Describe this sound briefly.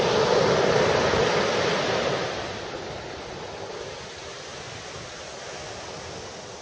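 Surf breaking and washing up a black sand beach, the rush of the waves surging louder and fading back several times.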